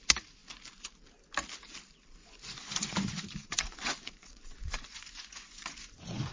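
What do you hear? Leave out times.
Dry branches and twigs being gathered by hand, crackling and scraping over dry leaves and stones.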